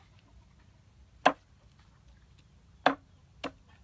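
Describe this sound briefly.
Meat cleaver chopping pieces of raw chicken on a wooden chopping board. There are four sharp chops.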